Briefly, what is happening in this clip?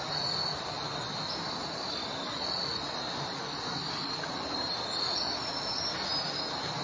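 Steady high-pitched chirring of insects.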